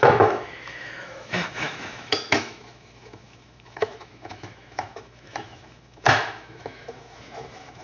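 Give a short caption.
Hand plane and a wooden cleat being worked and handled on the bench.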